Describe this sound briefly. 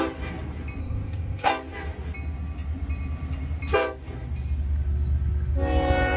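Diesel locomotive air horns over the low rumble of the locomotives.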